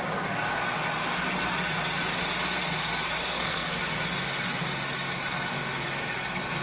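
Multi-spindle machining station running, its angled tool heads cutting the tappet seats in a magnesium-alloy AS41 air-cooled VW-type crankcase: a steady machine hum under an even rush of cutting noise.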